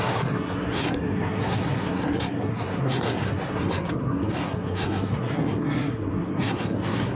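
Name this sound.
ambient noise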